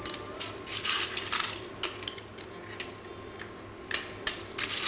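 Clam shells clicking against each other and the stainless steel pan as clams are dropped in one at a time, a series of irregular sharp clicks. A steady low hum runs underneath.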